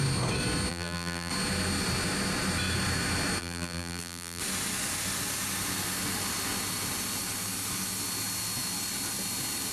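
Steady roar of a moving passenger train, the running noise of the cars on the rails with a hiss that grows stronger about halfway through.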